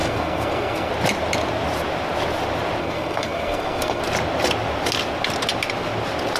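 Scattered clicks and light rattles of plastic and metal parts as a throttle actuator, caught on the parts around it, is worked loose by hand from the top of a BMW E92 M3's engine. The clicks come more often in the second half, over a steady background hiss.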